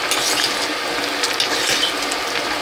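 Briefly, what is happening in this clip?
Metal spoon stirring chicken macaroni soup in a stainless steel pot, clinking and scraping against the pot a few times over a steady simmering hiss.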